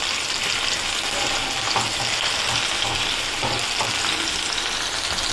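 Sliced onions sizzling steadily in hot oil in a frying pan while a spatula stirs them, with a couple of faint taps of the spatula on the pan.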